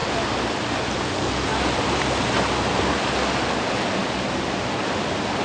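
Sea waves washing against a rocky shore, a steady rushing noise.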